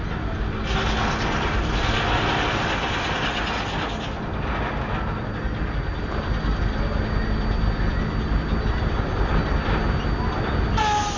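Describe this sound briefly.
Steam-powered portable sawmill running, its circular saw cutting through a log amid steady mechanical clatter.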